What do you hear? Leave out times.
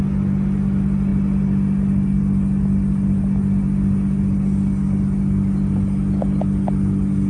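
A steady engine-like hum with a low, evenly pulsing rumble underneath.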